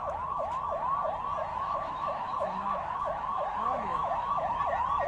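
Emergency vehicle siren in a fast yelp, its pitch rising and falling about four times a second without a break.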